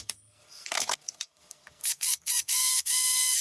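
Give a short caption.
Several sharp metal taps.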